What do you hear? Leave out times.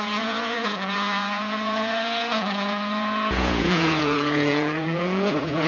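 World Rally Car turbo engines running hard on a tarmac rally stage, the engine note holding high with small steps at gear changes.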